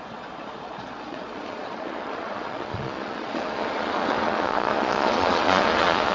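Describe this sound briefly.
Diesel locomotive hauling a train of passenger coaches past.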